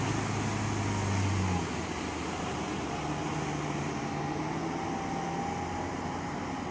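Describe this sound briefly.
Bayliner 2655 cabin cruiser running under power as it passes, a steady low engine drone over the rush of its hull through the water.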